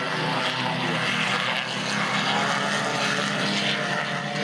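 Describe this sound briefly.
Junior sedan race car engines running on a dirt speedway oval, their pitch rising and falling without a break as the cars accelerate down the straights and ease off into the turns.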